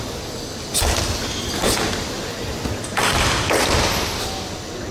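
Four sharp thuds and snaps from a sai kata performance: bare feet stamping on a wooden hall floor and the karate gi snapping with the strikes. One comes about a second in, one just before two seconds, and the two loudest come close together between three and four seconds in.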